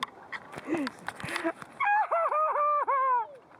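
High-pitched laughter: a quick run of about six short "ha" syllables at a steady pitch, starting about two seconds in and trailing off with a falling note. Scattered light clicks and knocks come before it.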